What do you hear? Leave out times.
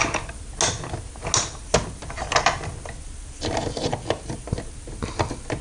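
Littlest Pet Shop plastic toy figures and playset pieces being handled and set down: scattered light clicks and taps of plastic on plastic.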